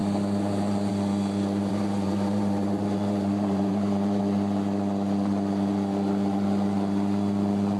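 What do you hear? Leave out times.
Small propeller plane's engine droning steadily, heard from inside the cabin on the landing approach.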